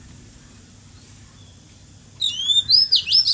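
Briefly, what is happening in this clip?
Oriental magpie-robin singing.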